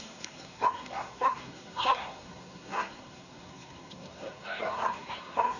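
Belgian Shepherd puppy yipping: short, high yelps at irregular intervals, with a quicker run of them about four and a half seconds in.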